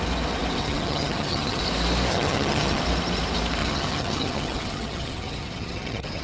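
A heavy vehicle's engine running at a steady low idle, a continuous rumble that eases slightly near the end.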